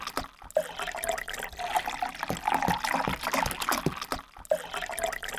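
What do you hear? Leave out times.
Shallow river water trickling and splashing around toy vehicles standing in it, with many small sharp splashes.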